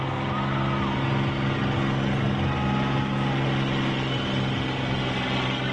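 Several combine harvester engines running together in a steady, even drone, with no crashes or impacts.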